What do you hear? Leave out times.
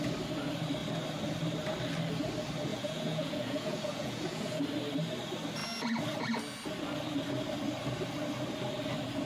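FDM 3D printer printing: the stepper motors whir as the print head moves, with a steady hiss over them.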